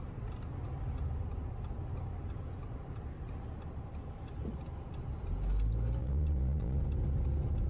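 Car cabin noise while driving: a steady low rumble of engine and tyres that grows louder about five and a half seconds in.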